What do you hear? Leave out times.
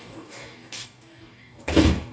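Power drill driving bolts into the grill cart's legs in two runs.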